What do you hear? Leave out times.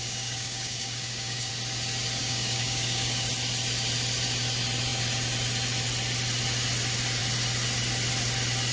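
A blueberry sorting and packing line running: conveyor belts and their electric gear motors give a steady machine hum with a low drone.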